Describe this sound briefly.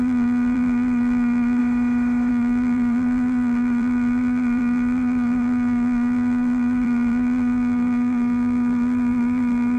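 Bixler v1.1 RC plane's electric pusher motor and propeller running at a constant throttle in flight: a steady drone holding one pitch with overtones, with wind rush underneath.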